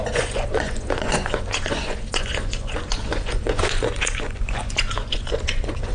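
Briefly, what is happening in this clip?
Close-miked noodle slurping and wet chewing.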